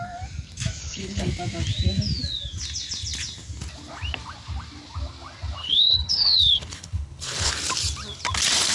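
Dry, fresh-picked corn husks rustling and crackling as they are handled, loudest in the last two seconds. Two short whistled calls, each a quick downward sweep, come a few seconds apart behind it.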